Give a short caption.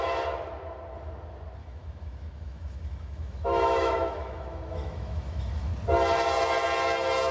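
CSX freight locomotive's air horn sounding a chord in the grade-crossing pattern, long, long, short, long, the last blast fainter, over the low rumble of the approaching train.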